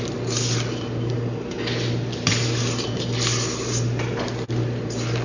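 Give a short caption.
Silicone spatula scraping thick creamed batter off the sides of a stainless steel mixing bowl.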